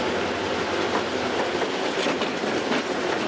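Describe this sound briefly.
EMD diesel freight locomotives passing close by at low speed, engines running steadily. Steel wheels rumble and clack over the rail joints of a wooden trestle several times.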